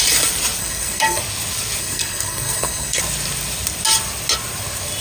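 Sliced onions and whole spices frying in hot mustard oil in a pot, a steady sizzle as they are stirred to brown them golden. Several sharp clicks and knocks, the loudest sounds, come through it: one at the start, one a little after half a second in, and three more later on.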